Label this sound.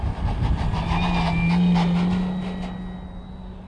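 RC airplane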